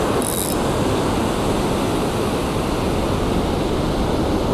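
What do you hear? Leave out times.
Ocean surf breaking and washing up the beach close by: a continuous, even rush.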